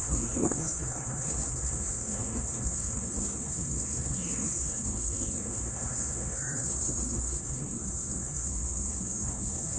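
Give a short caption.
Steady high-pitched chorus of insects over a low rumble of distant ambient noise.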